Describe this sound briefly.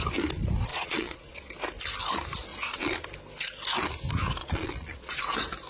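Thick freezer frost being scraped and broken off, a dense run of irregular crunches and crackles with some duller knocks.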